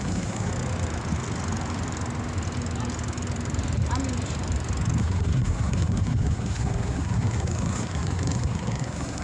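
Low, uneven outdoor rumble of a moving phone microphone following a bicycle ride, with a few faint clicks, growing bumpier from about four seconds in.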